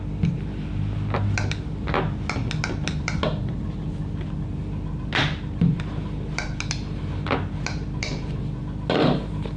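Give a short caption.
Pastillage being rolled out with a plastic rolling pin on a work table: irregular taps and knocks as the pin and tools are set down and picked up, with some rubbing between them, over a faint steady hum.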